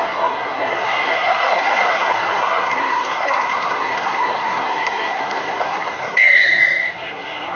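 Stadium crowd cheering and shouting, then a single loud, steady referee's whistle blast about six seconds in.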